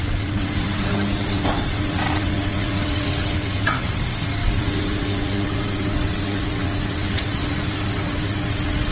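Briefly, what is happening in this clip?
Gas grill running with its rotisserie spit turning: a low steady hum under a steady high hiss.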